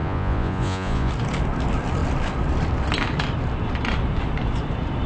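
Clear plastic zip bags of action-camera mounts crinkling and rustling as they are opened and handled, with sharper crackles about three and four seconds in, over a steady low background hum.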